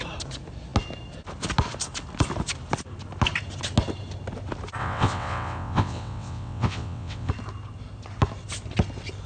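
A basketball being dribbled on an outdoor hard court: about ten sharp bounces at an uneven pace, with footsteps on the court between them.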